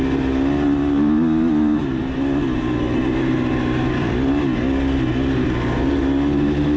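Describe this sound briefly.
Husqvarna motocross motorcycle engine at racing speed, heard close up from a camera on the bike itself, its pitch climbing and falling again and again as the rider works the throttle and gears.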